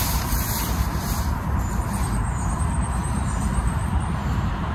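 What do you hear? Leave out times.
Outdoor background noise.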